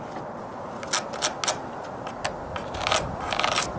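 Pencil scratching a mark onto a wooden 2x6 board. A few sharp ticks come about a second in, followed by short scratchy rubbing strokes in the second half.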